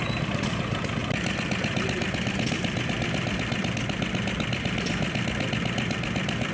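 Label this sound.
gas engine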